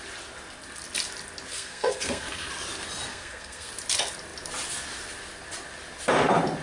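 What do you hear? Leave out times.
Cooked lentils poured from a metal pot into a large aluminium pot of thin white sauce: wet splashing and plopping.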